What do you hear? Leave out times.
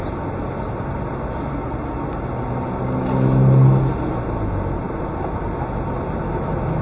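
Steady low rumble of idling and passing road traffic as heard by a dash camera.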